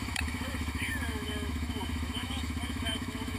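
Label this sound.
ATV engine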